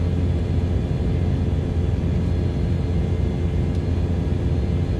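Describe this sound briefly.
Cabin noise of an Embraer 190 airliner in flight, heard from a window seat: a steady, deep drone of airflow and its two GE CF34 turbofan engines, with several constant hums and whines on top.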